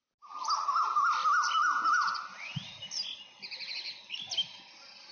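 Birds chirping and calling, starting about half a second in: first a quick run of short rising whistled notes, then a mix of higher chirps and trills.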